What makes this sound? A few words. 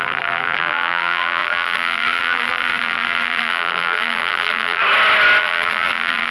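car engine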